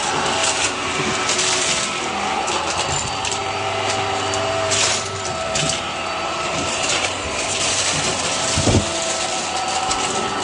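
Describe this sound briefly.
Hart upright vacuum cleaner running steadily with a constant whine as it sucks up confetti, sequins and deflated balloons, the debris crackling and rattling through it. A few dull thumps come through over the steady running.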